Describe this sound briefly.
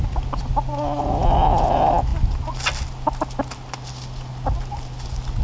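Chickens clucking close by.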